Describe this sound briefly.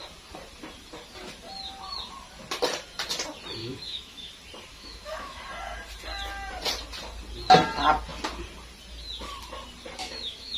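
Chickens clucking.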